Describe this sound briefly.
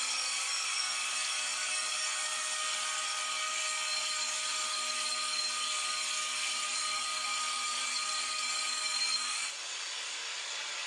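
A handheld power tool with a stone-cutting blade dry-cutting a granite countertop slab.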